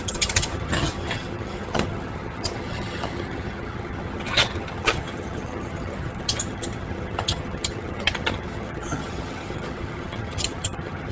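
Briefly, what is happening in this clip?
Plastic keycaps clicking and tapping as they are pressed onto the switches of a mechanical numpad calculator and picked out of a plastic keycap tray. The clicks come singly and in small clusters.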